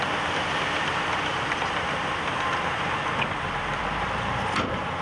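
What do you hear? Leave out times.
Diesel engines of a dump truck tipping its load and a Shantui bulldozer running steadily.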